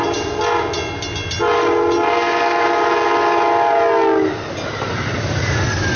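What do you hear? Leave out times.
Diesel locomotive horns sounding several long chord blasts.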